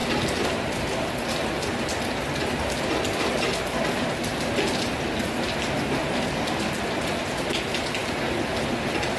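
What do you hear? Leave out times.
Heavy rain falling steadily: a constant hiss with many sharp individual drop strikes throughout.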